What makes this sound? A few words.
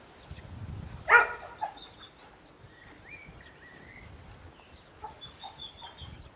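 dog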